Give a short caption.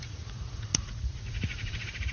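A frog trilling.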